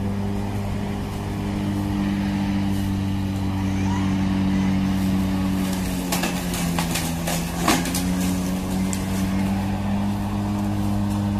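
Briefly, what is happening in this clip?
Kobalt 40V brushless battery lawn mower running while cutting tall grass, its motor and blade giving a steady hum.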